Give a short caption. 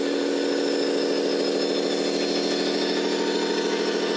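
Loudspeaker sound unit in a 1/14 RC semi truck playing a simulated diesel truck engine.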